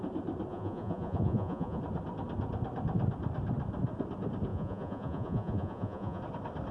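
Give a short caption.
An engine running steadily, with a fast, even knock.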